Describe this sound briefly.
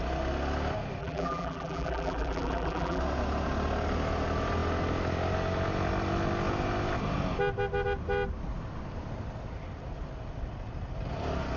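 Motorcycle riding along a road: engine and wind noise.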